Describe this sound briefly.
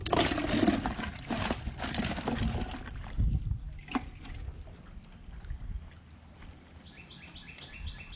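Water splashing and sloshing around a floating fish basket as it is pulled alongside the kayak and handled, with a few sharp knocks.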